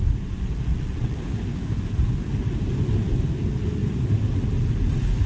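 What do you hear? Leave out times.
Steady low rumble of wind buffeting the microphone, fluttering unevenly.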